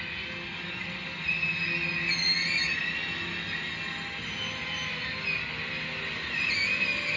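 Loaded covered hopper cars of a freight grain train rolling past on steel wheels, with a wavering high-pitched wheel squeal that rises about a second in and again near the end.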